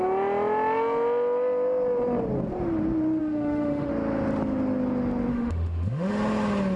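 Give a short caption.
Lexus LFA's V10 engine: a low idle with two quick blips.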